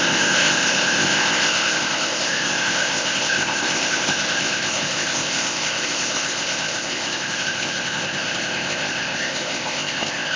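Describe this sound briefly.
Homemade mini corn sheller, belt-driven by a recycled water-pump electric motor, running steadily while corn cobs are fed in and stripped of their kernels. It makes a steady whine over a dense mechanical rattle, with a few small clicks.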